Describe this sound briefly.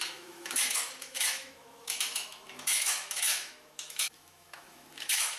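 Restored antique lever-action rifle's action being worked by hand.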